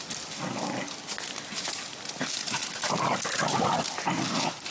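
Dogs play-fighting, with a quick run of rough growls about three seconds in and a single sharp click earlier.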